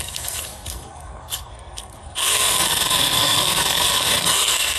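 Saker 4-inch cordless mini electric chainsaw starting a little over two seconds in and running steadily for about two and a half seconds as it cuts through a small sapling near the ground, then winding down near the end. Before it, a few light clicks of brush being handled.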